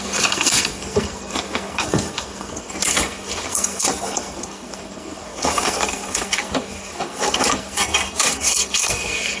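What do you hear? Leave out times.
Scattered clicks, taps and rustling of plastic dash trim and wiring being handled during a car stereo install.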